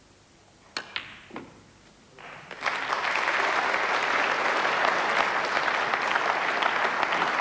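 Snooker balls clicking twice about a second apart: the cue striking the cue ball, then the cue ball hitting the object ball, which is potted. Audience applause swells from about two and a half seconds in and carries on steadily.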